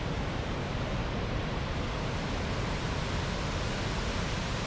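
Large tiered waterfall: a loud, steady rush of falling white water.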